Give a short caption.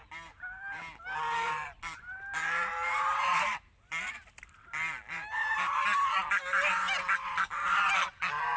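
A flock of domestic geese honking loudly, many calls overlapping.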